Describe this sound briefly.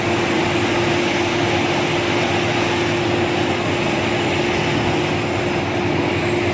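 A railway locomotive at a station.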